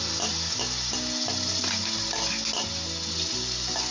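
Spice masala sizzling in a steel kadhai while a spatula scrapes thick onion-tomato paste out of a steel grinder jar into it, with repeated sharp clicks and scrapes of the spatula on metal.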